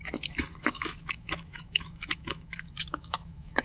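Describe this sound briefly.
Close-miked chewing of rice and soy-sauce-marinated raw shrimp wrapped in a sheet of seasoned laver: dense wet, sticky mouth clicks and soft crunches.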